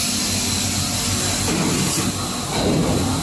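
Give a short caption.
PE pipe extrusion line running: the motors and pumps give a steady hum with a constant high tone and a hiss that swells at times.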